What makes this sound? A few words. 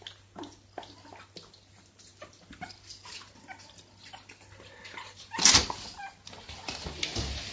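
puppy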